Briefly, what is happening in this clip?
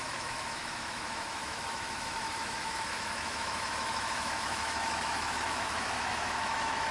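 UD concrete mixer truck's diesel engine running steadily.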